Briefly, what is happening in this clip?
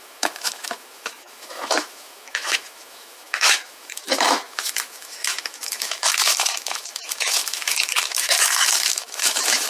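Foil trading-card pack wrapper being torn open and crinkled by hand.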